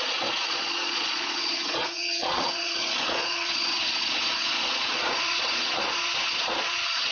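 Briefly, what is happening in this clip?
Cordless 20-volt drill spinning a wire brush at high speed against the dryer's front panel, scrubbing off old door felt and rubbery glue: a steady high motor whine with scraping.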